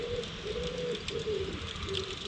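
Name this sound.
dove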